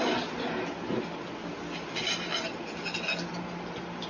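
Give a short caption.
Knives and forks clinking and scraping on plates as chicken is cut.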